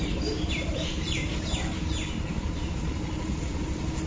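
A bird calling: a quick run of short, falling chirps over the first two seconds or so, then stopping, over steady low outdoor background noise.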